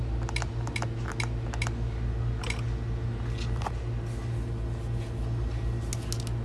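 Checkout-counter room sound: a steady low hum with scattered light clicks and taps, like keys and handling at the register, one louder clack near the end. It cuts off abruptly just before the end.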